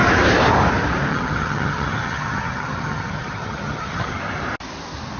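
A road vehicle passing close by on a highway. Its noise is loudest in the first second and fades steadily as it moves away.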